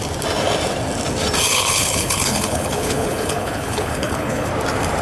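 Handheld gas torch flame hissing steadily while it heats freshly poured lead in a mould on a bench vise, briefly louder about two seconds in.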